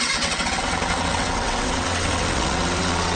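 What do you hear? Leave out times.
MEP-003A diesel generator's two-cylinder engine starting: a brief crank.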